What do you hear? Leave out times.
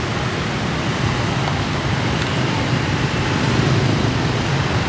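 Steady street traffic noise, mostly motorbikes running past, with a constant low rumble.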